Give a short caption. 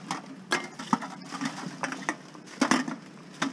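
Empty glass bottles and aluminium cans clinking and clattering as they are picked up, set down on pavement and dropped into a plastic garbage bag: an irregular run of sharp knocks.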